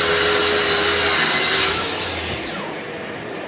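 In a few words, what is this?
power tool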